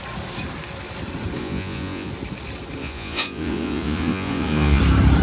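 Noodles frying in a wok with a steady sizzle and stirring, and one sharp clink about three seconds in. A vehicle's low rumble swells near the end.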